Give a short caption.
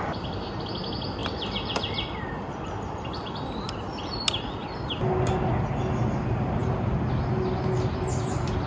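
Small birds chirping in short calls over a steady rushing background, with a few light clicks and knocks.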